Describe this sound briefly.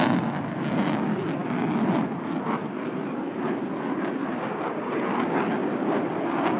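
Lockheed Martin F-35A Lightning II's single Pratt & Whitney F135 engine in afterburner on a display pass.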